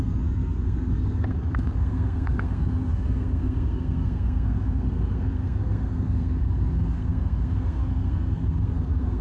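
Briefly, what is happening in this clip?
A vehicle engine running steadily: a constant low rumble with a steady hum above it.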